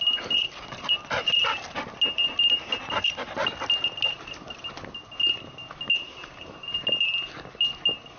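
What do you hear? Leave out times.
A small bell jingling again and again at an uneven pace, over light footsteps.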